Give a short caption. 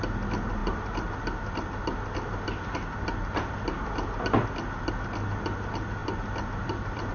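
1930s Oswald carved wooden owl clock ticking steadily, its clockwork movement running with an even beat.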